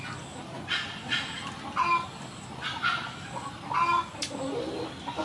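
Chickens clucking: a run of short clucks, about one or two a second.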